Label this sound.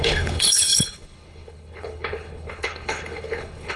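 ratchet wrench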